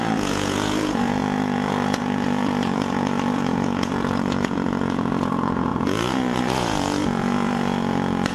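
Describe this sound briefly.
Two-stroke Mobylette-type moped engine singing at high revs with a wavering pitch.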